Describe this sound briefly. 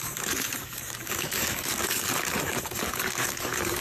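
White packing paper crinkling and rustling as a wrapped piece is pulled out of a cardboard box and unwrapped by hand.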